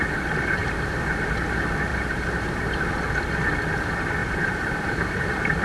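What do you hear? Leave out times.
Small waterfall pouring steadily into a koi pond: a constant rush of splashing water that never changes, with a steady low hum underneath.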